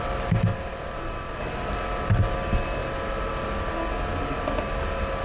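A few computer keyboard keystrokes: sharp clicks at the start, about half a second in and about two and a half seconds in, over a faint steady hum.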